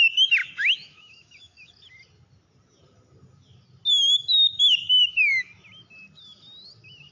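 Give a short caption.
Oriental magpie-robin singing.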